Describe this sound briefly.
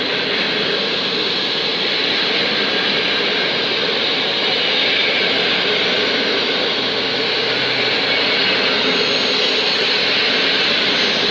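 PKP Intercity passenger coaches rolling past.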